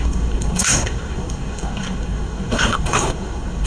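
A few scattered clicks of a computer keyboard and mouse, about four in all, over a faint steady hum.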